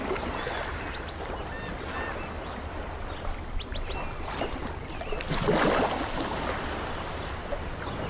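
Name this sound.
sea waves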